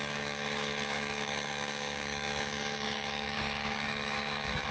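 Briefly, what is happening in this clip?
Corded electric drill boring into a face-brick wall, drilling the holes for a satellite dish wall bracket. The motor runs in four long bursts with short stops between them, keeping a steady whine while it runs.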